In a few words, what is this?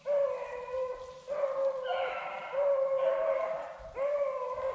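hound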